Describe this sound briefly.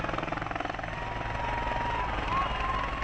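Helicopter main rotor beating with a fast, steady chop as the helicopter comes down to land, with its turbine running.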